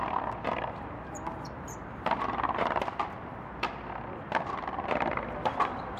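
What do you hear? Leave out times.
Frontón racquet rally: sharp cracks of racquets striking the ball and the ball smacking against the frontón wall in quick runs of hits.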